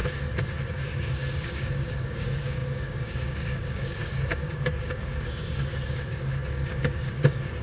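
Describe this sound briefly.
Steady low mechanical hum.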